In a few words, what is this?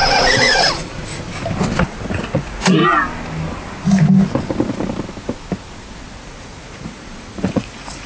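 kettle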